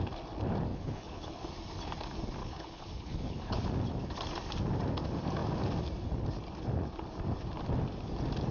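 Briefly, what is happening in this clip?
Mountain bike descending a dirt singletrack at speed.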